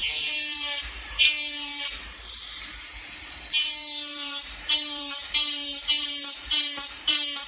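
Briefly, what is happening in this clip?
Rotary engraving handpiece with a small burr touched to a titanium knife clip in short repeated dabs.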